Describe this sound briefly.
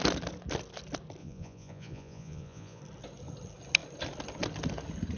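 Irregular clicking and rattling from a moving bicycle and its mounted camera jostling over the road surface, over a low rushing noise that swells and fades.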